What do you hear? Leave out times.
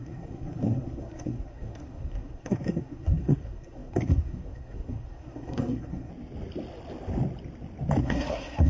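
Water slapping and lapping against the hull of a small drifting boat.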